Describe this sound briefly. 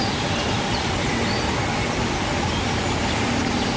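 Woodland ambience: small birds chirping on and off over a steady background rush.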